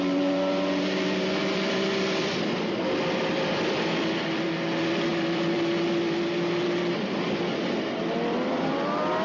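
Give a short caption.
Vehicle engine running hard at speed.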